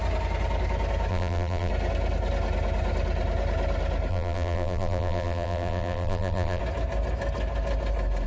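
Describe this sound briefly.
Humvee's diesel V8 running and knocking hard with a rapid, even knock, which the mechanic takes for rod knock with almost no oil pressure.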